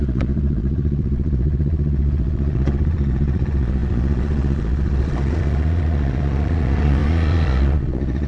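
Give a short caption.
Large utility quad's engine running at idle.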